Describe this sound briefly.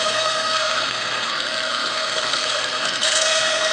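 Bolex magnetic striping machine running, its motor and belt-driven film transport whirring steadily with a faint held whine as it lays a magnetic sound stripe onto Super 8 film.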